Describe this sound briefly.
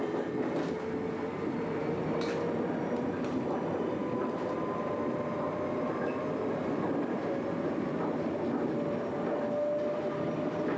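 MI79 electric multiple unit heard from the driver's cab: steady running noise with a motor whine that climbs slowly in pitch as the train gathers speed, and scattered clicks of the wheels over rail joints and points.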